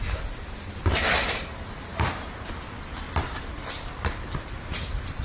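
A basketball shot passing through the net with a short rush, then the ball bouncing on an asphalt court: one loud bounce about two seconds in, then two softer bounces about a second apart.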